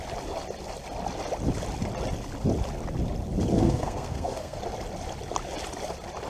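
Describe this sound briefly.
Sea water sloshing and splashing around the legs of a person wading through the shallows, coming in uneven surges with the steps.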